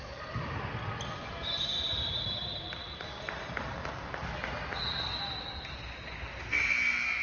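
Basketball play in a gym: a ball bouncing on the court, with several high squeaks. The loudest squeak comes about six and a half seconds in.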